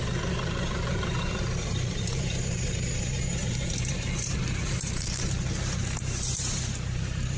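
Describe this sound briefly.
Nissan Patrol GR Y61 4x4's engine idling steadily while the truck sits stuck in mud.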